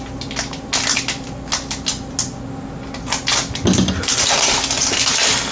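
Foil wrapper of a hockey card pack crinkling and crackling as it is slit open with a utility knife and the cards are slid out. The crackling is sparse at first and busiest from about three and a half seconds in.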